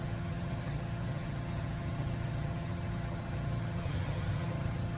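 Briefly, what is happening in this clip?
Engine of a SoloTrak tracked post driver running steadily, its note changing several times as the hydraulic controls are worked to move the mast.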